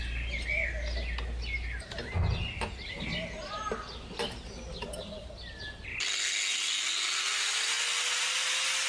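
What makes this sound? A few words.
angle grinder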